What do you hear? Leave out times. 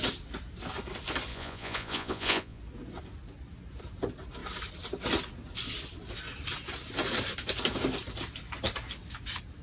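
Loose paper ephemera being rustled and shuffled by hand while sorted through, in irregular short rustles.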